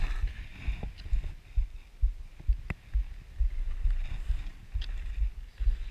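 Wind buffeting a handheld action camera's microphone in uneven low thumps, over the hiss and scrape of skis sliding on packed snow. A few sharp clicks sound about a second, three seconds and five seconds in.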